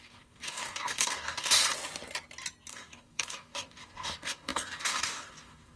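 Metal binding wire rattling and clinking against the hooks of a wire-binding machine as it is handled, with some rustling of paper; irregular, busiest in the first half and dying away near the end.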